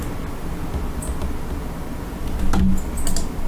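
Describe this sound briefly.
Scattered computer keyboard and mouse clicks.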